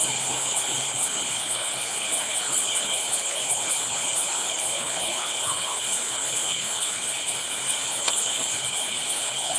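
Night chorus of crickets, a steady high-pitched chirping that runs on without a break.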